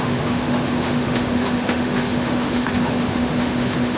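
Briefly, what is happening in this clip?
Chewing and biting a large homemade chocolate and raisin cookie.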